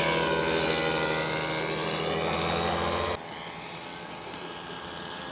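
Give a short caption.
Twin propeller engines of a large scale radio-controlled flying boat running steadily during low flypasts.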